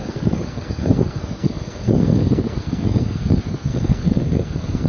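Steady high-pitched drone of insects, under a louder, uneven low rumble from the exhaust of Norfolk and Western 611, a J-class 4-8-4 steam locomotive, working toward the camera in the distance.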